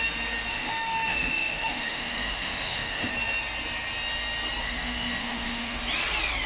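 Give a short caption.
A motor running steadily with a high whine made of several tones.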